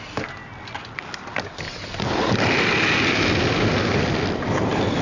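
BMX bike riding on a concrete skatepark, with a few sharp clicks and knocks in the first half. From about two seconds in, a louder steady rush of wind on the microphone and rolling tyres takes over.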